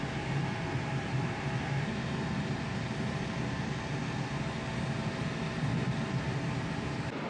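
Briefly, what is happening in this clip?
Steady rumble and hum of a moving train heard from inside the carriage.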